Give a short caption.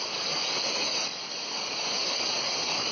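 Steady rush of a tall waterfall pouring down a cliff face.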